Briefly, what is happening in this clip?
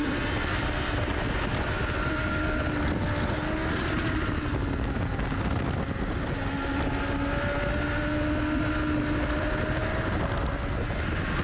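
Inline-four superbike engine running hard, its pitch climbing and falling with throttle and gear changes, over a steady rush of wind.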